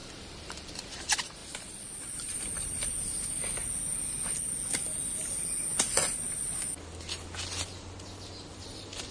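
A steady, high-pitched insect buzz. It starts about two seconds in and cuts off suddenly near seven seconds, over faint scattered clicks and rustles.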